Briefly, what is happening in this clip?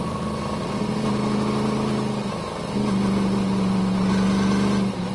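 Yamaha MT-10's crossplane inline-four running through an Akrapovic exhaust. The engine note climbs several times as the throttle opens and sinks slowly in between as it eases off.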